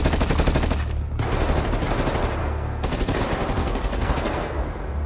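Automatic gunfire in long bursts, rapid shots about ten a second, with a short break about a second in and the firing fading out near the end. A low steady drone runs underneath.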